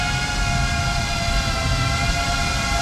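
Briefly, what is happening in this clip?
FPV quadcopter's motors and propellers whining.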